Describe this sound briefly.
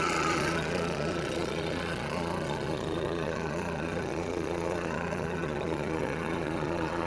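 Small petrol engine of a portable rail-cutting machine clamped on a rail, running steadily.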